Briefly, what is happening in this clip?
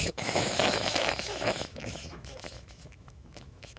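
Rough rustling and scraping right against the microphone.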